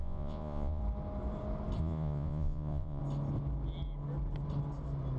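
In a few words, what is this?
car engine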